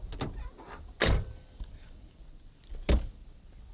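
Heavy doors of a 1979 Pontiac Bonneville shutting as people get in: two loud thuds, about a second in and about three seconds in, with rustling and movement between them.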